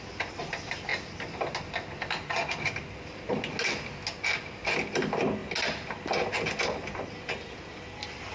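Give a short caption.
Irregular small metallic clicks and taps as a lock cylinder is fitted back into an armored door's mortise lock and its retaining screw is tightened.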